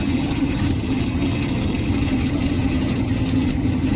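Stick welding with a 7018 low-hydrogen rod on steel pipe: the arc crackles and sizzles steadily as the rod is dragged along the joint, depositing metal. A steady engine hum runs underneath.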